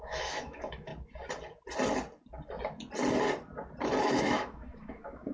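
Dark, sauced instant cup noodles (spicy Chapaguri) being slurped and chewed close to the microphone: about five quick sucking slurps, the longest and loudest a little past halfway.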